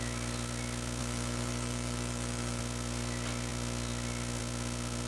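Steady electrical mains hum with a stack of even overtones, unchanging in pitch and level.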